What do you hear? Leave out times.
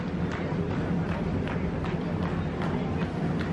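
Busy city street ambience: crowd chatter over a steady low hum of traffic.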